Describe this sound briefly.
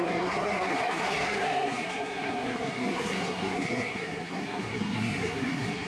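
EU44 Husarz electric locomotive and PKP Intercity coaches running past along the platform.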